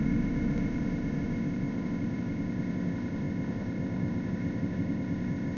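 A steady low electrical hum made of several constant tones, unchanging, with no other sound over it.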